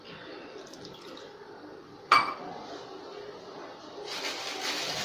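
A kitchen utensil is set down with one sharp metallic clink about two seconds in. From about four seconds a soft, steady hiss rises and carries on.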